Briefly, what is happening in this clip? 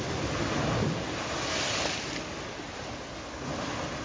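Sea waves surging in and breaking against a concrete seawall, each wave a swelling wash and hiss of spray.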